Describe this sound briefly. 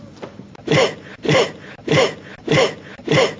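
A man coughing in short sharp bursts.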